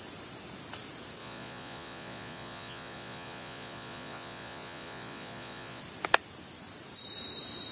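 Insects calling in a steady high-pitched drone, joined by a second, lower steady insect tone about three-quarters of the way through. A single sharp click a little past halfway.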